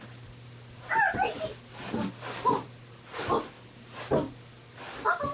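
A dachshund's short yips and barks during rough play, a few in a row with gaps, the loudest near the end, mixed with short breathy huffs.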